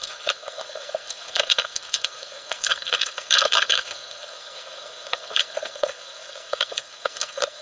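Scattered small clicks and scrapes of steel M3 screws and a hex key against a 3D-printed plastic extruder body as the screws are set in and turned by hand, with the busiest, loudest run of clicks about two and a half to three and a half seconds in.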